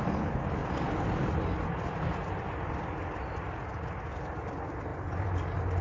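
Steady low background rumble.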